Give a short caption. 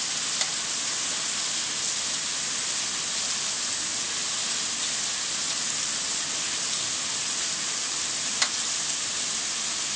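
Steady rain falling on a wet asphalt courtyard: an even hiss.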